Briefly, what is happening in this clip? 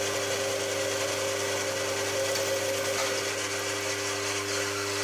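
An electric workshop machine runs with a steady hum.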